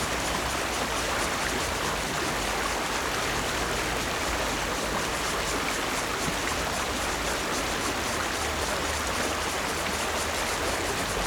Stream, Cicada sounds, Traffic Sound
Zoom H4n+Rode NT4 ( soundmap 20120625-6)
25 June, 10:14